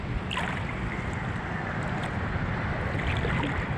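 Sea water sloshing and lapping close to the microphone as someone wades through it, with wind rumbling on the microphone. A short splash comes about two-thirds of half a second in.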